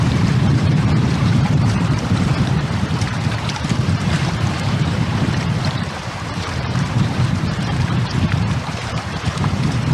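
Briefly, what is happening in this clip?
Strong wind buffeting a camcorder microphone over choppy water, a steady rumble throughout. A few steady pitched tones cut through it.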